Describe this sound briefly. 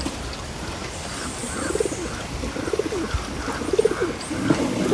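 Doves cooing in series of low hoots, over a faint fast-repeating higher chirping.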